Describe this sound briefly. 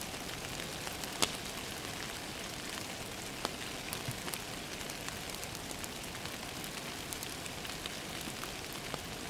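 Steady rain on a window over a crackling wood fire.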